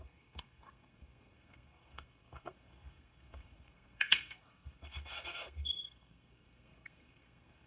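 Hands rubbing and pressing vinyl decals down onto a painted wooden toilet seat lid: light scuffs and ticks, a sharp scrape about four seconds in, then about a second of rubbing that ends in a brief squeak.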